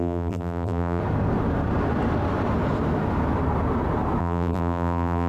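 A motor engine running steadily. Its level rises about a third of half a second in, then holds.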